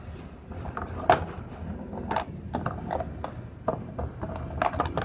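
Scattered plastic clicks and knocks as the top panel and lid of a Daewoo top-loading washing machine are handled and fitted back together, over a low steady rumble. The sharpest knocks come a little under one and a half seconds in and just before the end.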